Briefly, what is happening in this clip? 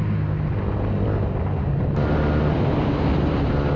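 Yamaha Sniper 150's single-cylinder four-stroke engine pulling hard under acceleration.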